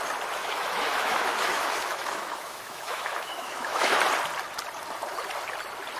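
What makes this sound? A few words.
water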